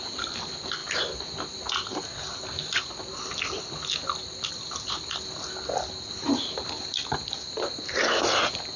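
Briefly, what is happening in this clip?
Close-miked eating by hand: wet chewing and lip-smacking of rice and dal, with fingers mixing rice on a steel plate giving small clicks.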